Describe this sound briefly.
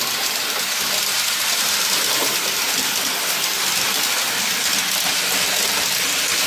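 N-scale model trains running on the layout's track, making a steady, rapid rattling clatter of small wheels over the rails.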